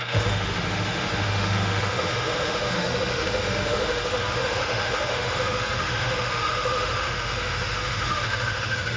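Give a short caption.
Benchtop mill-drill running, its bit drilling a balance hole into a two-stroke crank's steel counterweight.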